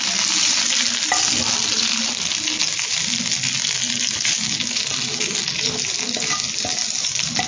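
Hot coconut oil sizzling in a frying pan with fish frying in it: a steady hiss with fine crackling.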